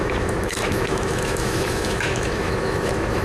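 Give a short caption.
Close-miked biting and chewing of a Chick-fil-A Spicy Deluxe fried chicken sandwich: crisp crunches from the breading and wet mouth sounds, with scattered sharp crackles. A faint steady hum runs underneath.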